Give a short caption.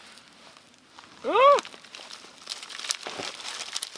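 Long, steady breaths blown into a smouldering tinder bundle to coax a char-cloth ember into flame, swelling and fading with each breath.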